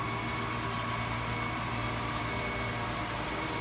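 Case IH 9240 Axial-Flow combine driving slowly past, its diesel engine running with a steady low drone.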